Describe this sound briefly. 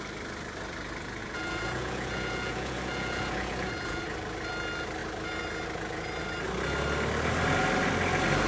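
Forklift engine running and revving.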